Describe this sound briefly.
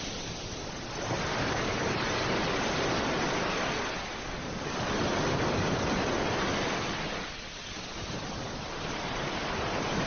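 Sea waves washing onto a beach.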